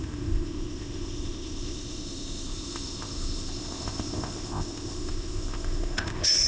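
Steady low hum of a small electric motor. Near the end it is joined by a much louder, sudden hissing buzz after a few sharp clicks.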